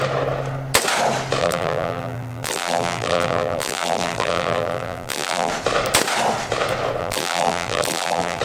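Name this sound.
rifle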